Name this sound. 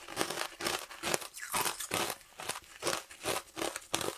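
ice eating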